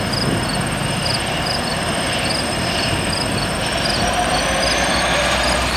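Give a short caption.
Insects chirping in a steady, even pulse, over the low rumble of a slow-moving diesel locomotive and train.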